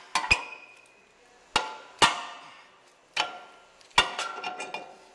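New cross-drilled, slotted steel brake rotor knocking against the wheel hub and studs as it is slid on and turned to line up its screw holes: a series of sharp metallic clanks, several followed by a brief ring from the disc.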